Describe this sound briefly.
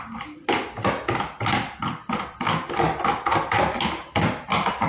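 Metal spoon scraping and tapping thick sourdough starter out of a plastic tub into a plastic jug of water.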